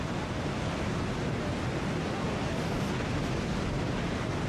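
Ocean surf breaking and washing on a beach break, a steady rush of white water with some wind on the microphone.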